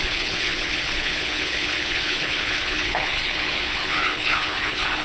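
Shishito peppers sizzling steadily in a hot pan in a butter, yuzu and soy sauce glaze. There is a single short click about three seconds in.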